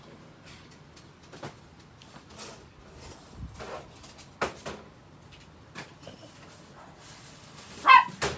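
A Chihuahua gives one short, high-pitched bark about seven and a half seconds in, among scattered light taps and knocks.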